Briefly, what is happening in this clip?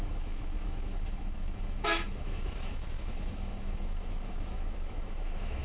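Ashok Leyland GSRTC bus engine running under way.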